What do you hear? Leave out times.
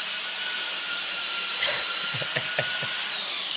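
High-pitched whine of a Holmes Hobbies Revolver brushless motor driving an Axial SCX10 II RC crawler.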